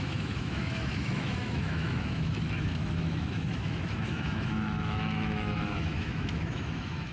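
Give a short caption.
Busy street ambience.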